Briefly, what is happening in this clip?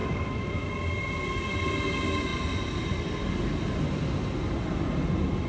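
LNER Azuma (Hitachi high-speed train) running slowly into the platform with a steady rumble from wheels and rails.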